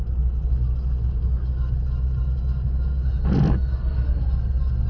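Steady low rumble of a car's engine and tyre noise heard inside the cabin, with a brief rush of noise about three and a half seconds in as an oncoming articulated truck passes close by.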